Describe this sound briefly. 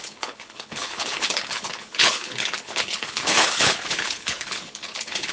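Padded paper mailing envelope being torn open by hand.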